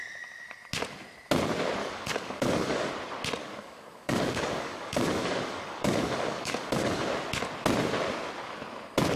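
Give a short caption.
A 146-shot consumer firework cake ("2 Mins Potted Cake", LF-25146-1) firing.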